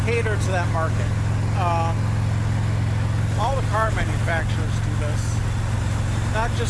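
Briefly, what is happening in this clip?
Harley-Davidson touring motorcycle running steadily at highway speed.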